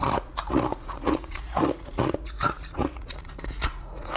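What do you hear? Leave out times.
Ice cubes being bitten and crunched between the teeth.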